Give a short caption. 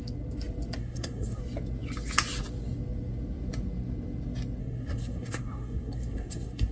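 Hands pressing and rubbing glued paper pieces down onto a paper tag: faint paper rustles and small taps.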